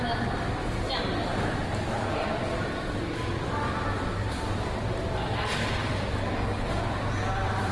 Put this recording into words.
Traditional market, Traffic sound, Morning in the area of the market, bird sound, Binaural recordings, Sony PCM D100+ Soundman OKM II